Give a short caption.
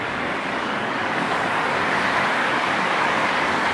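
Street traffic noise.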